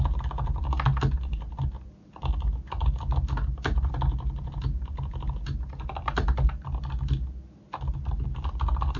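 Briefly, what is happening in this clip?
Steady, quick typing on an mStone Groove F mechanical keyboard with fully lubricated silent red switches (35 g): a dense run of quiet keystrokes.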